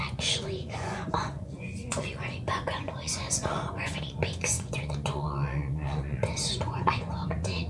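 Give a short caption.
A girl whispering ASMR-style throughout, breathy and close to the microphone, over a steady low hum.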